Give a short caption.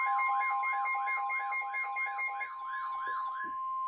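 Alert Works weather alert radio sounding a severe thunderstorm warning alarm: a loud, fast warbling siren over steady piercing tones.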